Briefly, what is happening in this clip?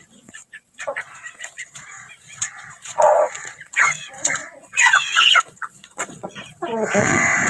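Aseel chickens clucking and calling in short, scattered bursts.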